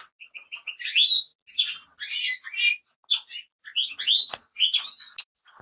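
European goldfinch singing: a run of quick twittering notes and short chirps, some sliding up in pitch.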